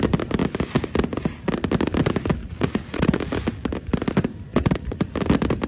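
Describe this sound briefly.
Fireworks finale: a continuous barrage of aerial shells bursting, with many bangs following closely and overlapping.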